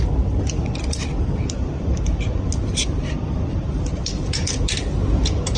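Irregular small, sharp clicks and ticks from hands handling a pipe inspection camera's push-rod cable and stainless steel camera head, over a low steady rumble.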